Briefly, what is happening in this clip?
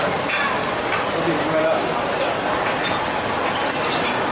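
Busy commercial kitchen din: a steady rushing noise of gas burners and kitchen machinery, with scattered clinks of metal utensils and bowls and some background voices.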